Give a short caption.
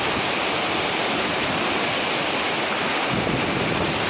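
Mountain stream rushing over boulders, a steady loud rush of water.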